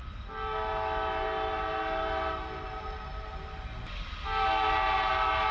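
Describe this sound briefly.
Locomotive air horn of an approaching train, several notes sounding together as one chord, in two long blasts.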